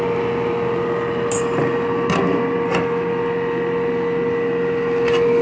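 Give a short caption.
Over-the-stove microwave vent fan motor spinning a 3D-printed blower impeller, a steady hum with air rushing through the hose. A few light clicks sound over it.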